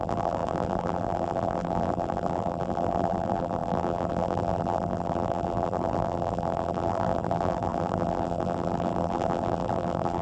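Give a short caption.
AEC 9.6-litre six-cylinder diesel of a London Transport RT double-decker bus running steadily as the bus travels at an even speed, heard from inside the upper deck with wind noise on the microphone.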